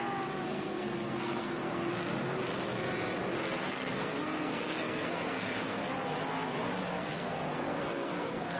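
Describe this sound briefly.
Several dirt-track race car engines running hard as the pack laps the speedway oval. The engine pitch rises and falls as cars pass and come off the throttle for the turns.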